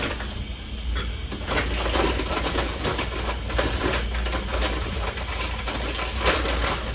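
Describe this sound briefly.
Irregular light clicks and taps with some rustling, scattered throughout, over a faint steady low hum.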